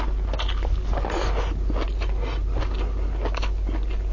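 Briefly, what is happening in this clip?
A person chewing and crunching food close to the microphone: raw vegetables with rice and beef tongue, giving many small crisp crunches and clicks. A steady low hum runs underneath.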